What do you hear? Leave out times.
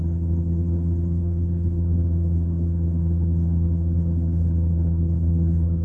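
Rotax 582 two-stroke twin engine and propeller of a Chinook Plus 2 ultralight running at steady cruise power in flight, a constant even drone.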